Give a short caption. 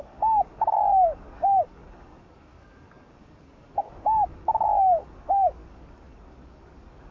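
Spotted dove cooing.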